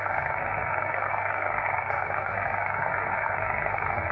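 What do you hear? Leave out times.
Steady hiss of band noise from a Yaesu FT-817ND transceiver's speaker while it receives upper sideband on the 11 m CB band with nobody transmitting speech. A low hum runs underneath.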